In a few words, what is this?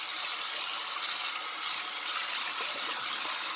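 water tap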